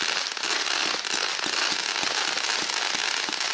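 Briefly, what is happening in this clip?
A Fisherman Fireworks 'Rapid Fire' 500-gram zipper cake firing: a dense, nearly unbroken stream of rapid shots and crackling stars.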